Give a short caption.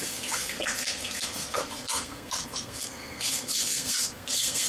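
Cat litter being scraped and raked in a litter box: a run of short, gritty scraping strokes.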